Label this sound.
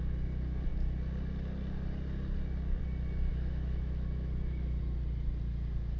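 scooter engine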